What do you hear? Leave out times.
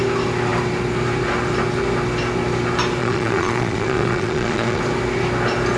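A steady low hum with faint, scattered ticks.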